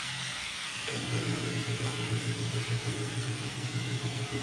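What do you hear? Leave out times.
Sliced cabbage and carrots sizzling in a hot wok over a gas burner, stirred with a wooden spatula, with a steady hiss from the frying.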